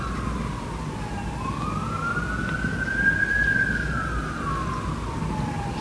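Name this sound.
siren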